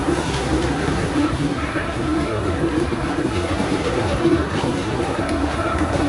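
Steady mechanical rumble with a constant low hum and a few faint clicks.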